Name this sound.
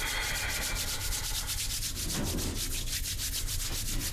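hands rubbing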